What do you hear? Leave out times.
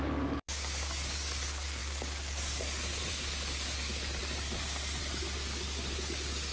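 Concrete pump truck running steadily with a constant low hum while concrete flows out of its hose into a foundation wall form, heard as a steady hiss.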